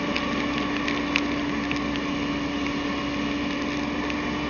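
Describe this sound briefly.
Small watercraft's engine running steadily at cruising speed, with wind and water rush.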